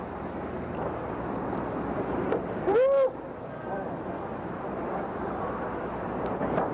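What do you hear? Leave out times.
Camcorder audio from a busy night street: indistinct voices and shouts over a steady hiss and low hum.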